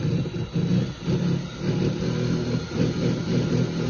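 A motor running steadily, engine-like, with an uneven low pulsing.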